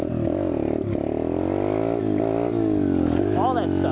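Peace Moto 125cc Chinese pit bike's single-cylinder four-stroke engine under way, heard from the rider's seat. The revs climb for about two seconds, fall, then climb and fall again, with wind rumble on the microphone.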